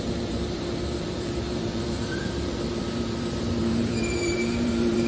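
Horizontal hydraulic scrap-metal baler (HC81T-630) running, its hydraulic power unit giving a steady hum over machine noise. Brief high squeals join in about four seconds in.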